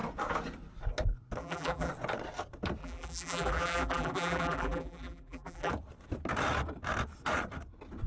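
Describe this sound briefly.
Flexible corrugated plastic conduit with cables inside, fed by hand through holes in a van's bare steel pillar and roof rail, scraping and clicking against the metal in irregular bursts.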